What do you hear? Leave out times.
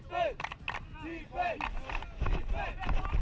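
Brief indistinct voices.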